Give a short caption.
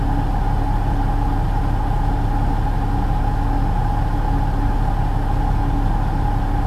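A truck's engine running steadily, heard as an even drone from inside the cab through a dashcam microphone, with a constant mid-pitched whine over it.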